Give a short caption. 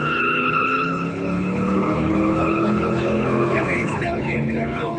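Lexus LS 400's V8 doing a burnout: a low rumble.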